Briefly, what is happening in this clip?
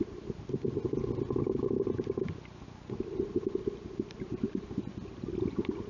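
Muffled underwater rumble and sloshing of water moving around a camera held under the surface, coming in irregular surges.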